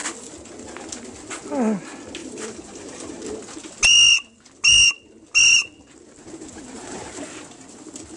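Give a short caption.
Homing pigeons in a loft cooing and squabbling, with scattered knocks. Short, loud, steady-pitched whistle blasts call the birds in to feed.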